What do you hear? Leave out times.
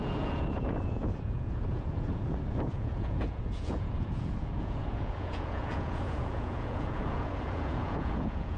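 Heavy tow truck running on the road, a loud steady engine-and-road rumble.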